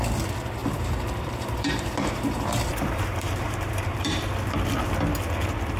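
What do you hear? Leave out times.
Wooden spoon stirring whole button mushrooms in a stainless steel pot, with a dozen or so sharp knocks and scrapes of the spoon against the mushrooms and pot.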